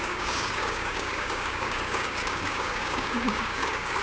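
Audience applauding steadily, heard faintly.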